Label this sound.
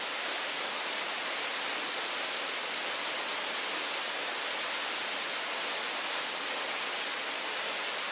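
waterfall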